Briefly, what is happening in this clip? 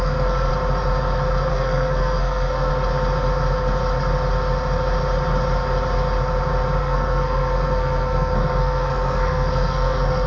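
Heavy earthmoving machine's diesel engine running steadily under load, heard from inside the cab.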